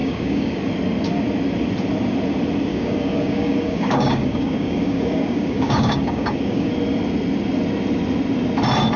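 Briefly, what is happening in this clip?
Excavator's diesel engine running steadily close by while it holds a Bailey bridge deck raised.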